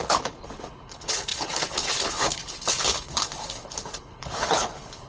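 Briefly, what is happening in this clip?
Foil card packs and box wrapping being handled and torn open: irregular bursts of crinkling and crackling.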